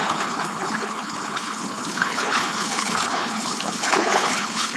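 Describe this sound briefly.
Steady flow of water running through a drain ditch.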